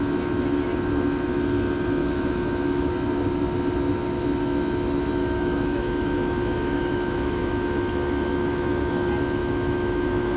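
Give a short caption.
An airliner's jet engines heard from inside the cabin, spooling up for takeoff.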